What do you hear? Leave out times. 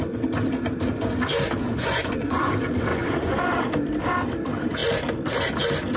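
Cricut Maker cutting cotton fabric with its rotary blade.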